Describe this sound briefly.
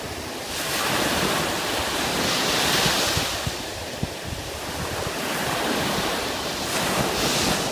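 Ocean surf: small waves breaking and washing up a sand beach.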